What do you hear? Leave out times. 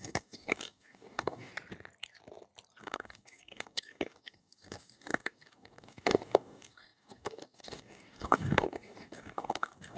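Close-miked biting and chewing of soaked clay: many sharp crunches and crackles, one after another, with wet mouth sounds.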